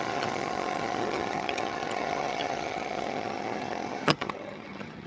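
Small battery-powered aerator air pump on a live-bait container, buzzing steadily at one pitch. A sharp click comes about four seconds in, after which the buzz is quieter.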